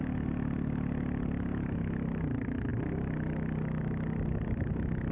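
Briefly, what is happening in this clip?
A Honda TRX700XX quad's single-cylinder four-stroke engine running under way, its pitch rising and falling with the throttle.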